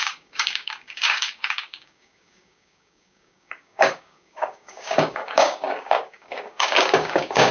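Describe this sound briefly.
Dry pastel sticks and small cases being handled on a table: scattered clicks and clacks as sticks are set down and cases opened, with bursts of rustling and clatter.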